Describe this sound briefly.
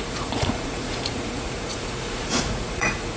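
Light metallic clicks and clinks of steel clutch plates and a side gear as a stacked clutch pack is handled and set into an Eaton Posi limited-slip differential case.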